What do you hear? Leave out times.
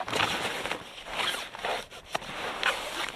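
Inflated nylon sleeping pad (Hyke and Byke Ultralight Appalachian) rustling and scraping against a tent's nylon floor and mesh as it is pushed in through the door, in repeated swishes.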